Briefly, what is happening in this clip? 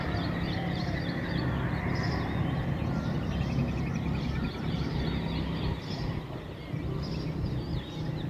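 Several birds calling together: many short high chirps, including house sparrow chirping, mixed with a lower whistled note repeated in series.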